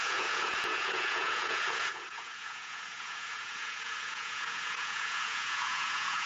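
NutriBullet Pro 900-watt personal blender running, blending kale, pineapple and coconut water. About one and a half seconds in it gets quieter and its lower part falls away as the kale and pineapple are broken down into a smooth liquid, then it slowly grows louder again.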